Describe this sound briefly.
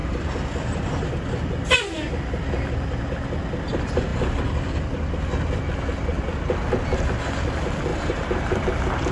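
Heavy diesel truck engine idling with a steady low rumble.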